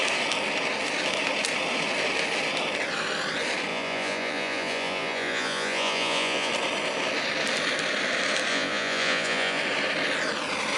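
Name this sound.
gas torch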